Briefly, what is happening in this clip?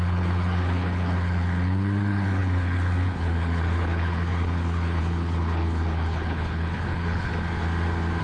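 Arctic Cat 1100 Turbo snowmobile's turbocharged three-cylinder four-stroke engine running under way on the trail.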